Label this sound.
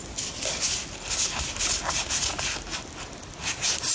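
trading cards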